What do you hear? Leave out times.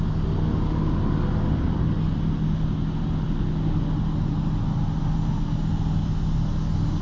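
Steady low mechanical hum at a constant pitch over a broad rumble, the drone of a motor running nearby, unchanging throughout.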